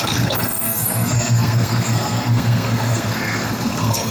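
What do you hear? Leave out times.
Automated side-loader garbage truck running steadily while its hydraulic side arm lifts and empties a wheeled trash cart.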